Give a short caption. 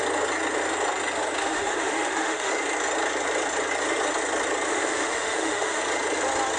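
Borewell drilling rig running.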